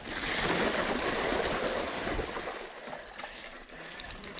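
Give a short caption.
Mountain bike ridden through a shallow creek.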